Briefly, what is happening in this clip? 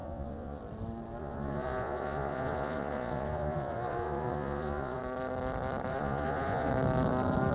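DLE 20cc single-cylinder two-stroke gas engine of an RC airplane running in flight.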